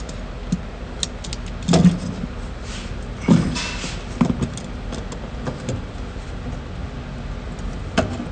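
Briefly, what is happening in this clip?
Hand socket driver clicking and clinking against a car's power antenna mounting nut as the nut is fitted and turned in the quarter panel.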